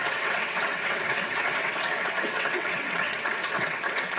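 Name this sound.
applause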